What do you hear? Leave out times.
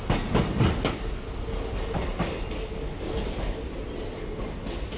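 JR East FV-E991 hydrogen fuel-cell test train passing close by.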